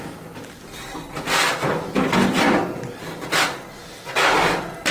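Metal grates of a new offset smoker being pulled out and handled: a string of scrapes and clunks, loudest near the end.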